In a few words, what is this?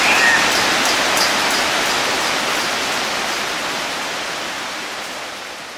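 cock-of-the-rock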